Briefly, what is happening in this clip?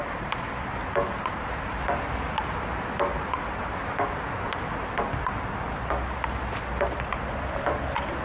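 Table tennis rally.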